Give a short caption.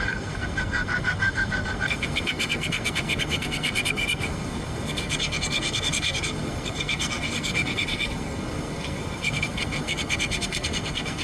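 Hand filing and sanding of a slot cut in a cherry wood bowl.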